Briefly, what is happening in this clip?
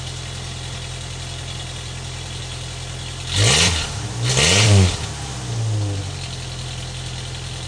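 1990 Ford Mustang's 2.3 L EFI four-cylinder on its stock camshaft, heard at the tailpipe.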